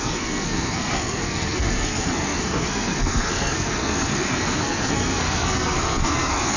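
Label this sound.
waterfall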